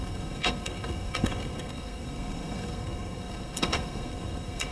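A few faint, scattered computer keyboard keystrokes over near silence, with a faint steady hum behind them.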